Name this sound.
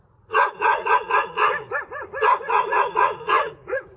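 dog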